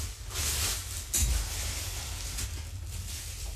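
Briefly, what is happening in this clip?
Soft rustling and handling noises, as of fabric and a blanket-lined cat bed being moved, over a steady low hum.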